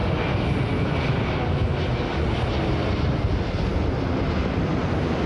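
Airbus A380 airliner's four jet engines as it flies past: a steady, even rumble.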